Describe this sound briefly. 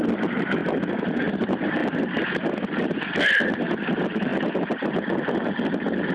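Small single-cylinder-type engine of a ride-on lawn tractor running hard and steady under load as it climbs a hill, with a rapid, rough pulsing.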